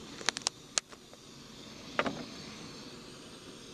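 Small gas canister backpacking stove burning steadily under a steel cup of water as it heats. A few sharp clicks and taps land near the start, about a second in and about two seconds in.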